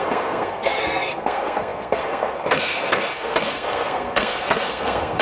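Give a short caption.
Handgun shots fired in quick succession.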